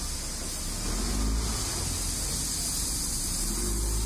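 Backhoe loader's diesel engine running with a heavy low rumble, its pitch rising near the end as it revs.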